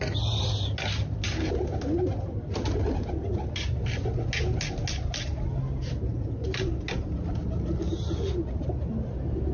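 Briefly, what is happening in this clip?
Domestic pigeons cooing continuously.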